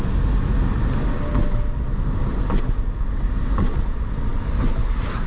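Steady rumble of road and engine noise inside a Hyundai car's cabin while cruising on a highway.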